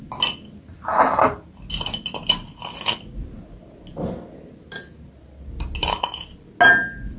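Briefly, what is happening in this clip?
A metal teaspoon clinking and tapping against a ceramic mug as sugar is spooned into tea.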